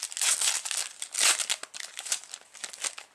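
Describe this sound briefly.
Foil wrapper of a Magic: The Gathering booster pack crinkling and tearing as hands rip it open.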